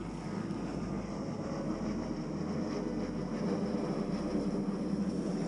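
Airplane passing overhead: a steady, distant engine rumble that grows slowly louder.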